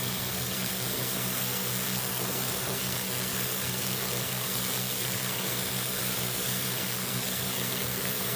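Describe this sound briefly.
Engines and propellers of a Lazair twin-engine ultralight droning steadily in flight, heard from the open cockpit.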